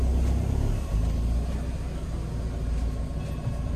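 Vehicle engine running with road noise as it drives: a steady low rumble, a little louder in the first second.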